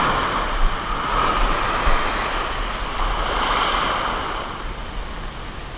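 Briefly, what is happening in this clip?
Small ocean waves breaking and washing up a sand beach, the surf swelling and fading as each wave comes in.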